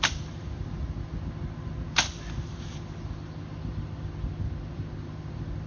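Two sharp whacks about two seconds apart as a long dead branch is swung into a brushy bush, over the steady low hum of a vehicle engine idling.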